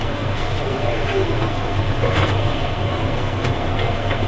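A few faint taps and scrapes of a silicone spatula stirring chocolate and butter in a glass bowl, over a steady low hiss and hum from the double boiler on the gas stove.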